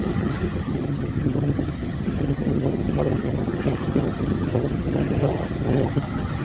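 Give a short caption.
Low, steady drone of a hovercraft running across the water in the distance, under wind buffeting the microphone.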